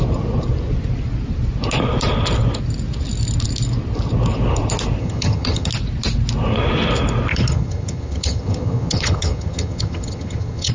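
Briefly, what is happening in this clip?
Lock pick and tension wrench working the pin stack of a Lockwood 30mm padlock.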